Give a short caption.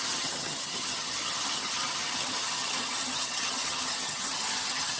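Large vertical band sawmill running, its blade sawing lengthwise through a big log.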